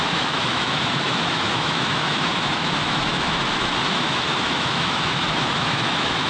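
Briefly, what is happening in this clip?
Steady rush of a shallow stream sliding down bare rock slabs as a small cascade, an even hiss of running water.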